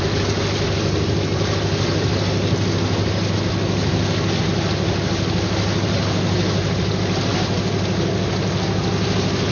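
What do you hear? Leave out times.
Boat engine running steadily, a low hum with several tones, under a steady rush of wind and water noise.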